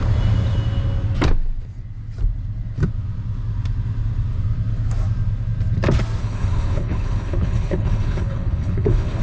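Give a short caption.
Porsche Panamera Turbo's 4.8-litre V8 running steadily, a low even rumble with no revving.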